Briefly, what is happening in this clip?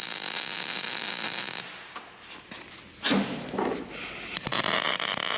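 Wire-feed welder arc crackling steadily as beads are run on steel brackets.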